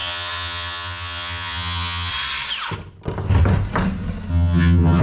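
Makita cordless circular saw spinning up and cutting through an old wooden cabin sill, a steady high whine for about three seconds that winds down as the trigger is released. Then a few loud knocks and thumps as the saw is set down and the cut-off piece of wood is handled on the workbench.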